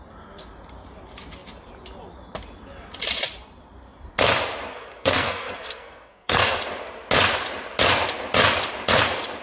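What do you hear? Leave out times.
Shotgun firing during an IPSC shotgun stage: about a dozen shots in quick strings, each with an echoing tail. There is a first rapid string of about nine shots, a lone shot later.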